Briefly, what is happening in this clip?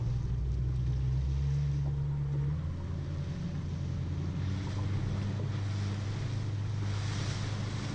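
A small fishing boat's motor running under way: a steady low engine hum over wind on the microphone and water rushing past the hull.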